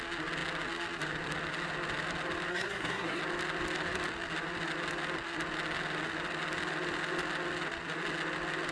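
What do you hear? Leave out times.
RC model powerboat's motor running steadily at speed, picked up close by a camera on board the hull, with water rushing past.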